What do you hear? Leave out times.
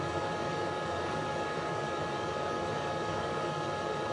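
Laser engraving machine running steadily: an even mechanical hiss with a few constant high whining tones, like fans and extraction running.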